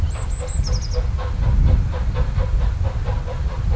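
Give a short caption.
Distant narrow-gauge steam locomotive working along the line.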